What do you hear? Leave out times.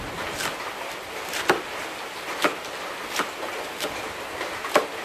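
Kitchen knife chopping cabbage on a small cutting board.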